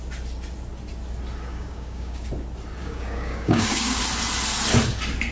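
Water tap running into a sink for about a second and a half, starting about three and a half seconds in and cutting off sharply.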